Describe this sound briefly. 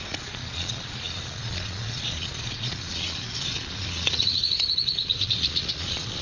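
Outdoor birdsong.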